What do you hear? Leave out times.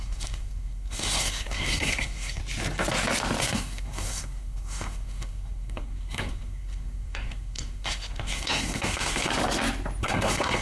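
Paper instruction booklet rustling and crinkling as its pages are handled and turned, in two spells of rustling with sharp crackles.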